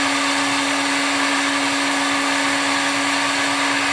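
Steady whir of a running electric motor appliance moving air, with a constant hum that holds one pitch throughout.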